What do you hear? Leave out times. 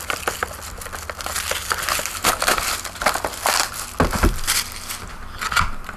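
Plastic shrink wrap crinkling and tearing as a sealed cardboard trading-card box is unwrapped, handled and opened.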